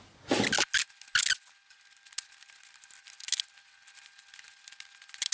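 Tin snips handled on a steel workbench: two short metallic clatters, then faint scattered clicks as aviation snips trim the edge of a small sheet-steel cone blank.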